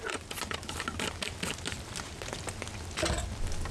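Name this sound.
pouring liquid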